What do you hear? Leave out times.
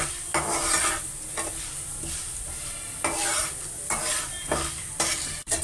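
Metal spatula scraping and tapping an aluminium kadai, stirring chana dal and mustard seeds as they roast in hot oil, over a steady sizzle. This is the tempering stage of aval upma, with the dal being browned before the onions go in.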